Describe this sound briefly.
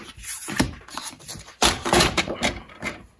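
A plastic paper trimmer being handled and set down on a craft mat.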